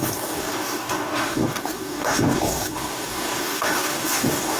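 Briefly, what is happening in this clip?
A metal spoon stirring thick soor, a maize porridge, in a steel pot, with scattered clinks and knocks of the spoon against the pot.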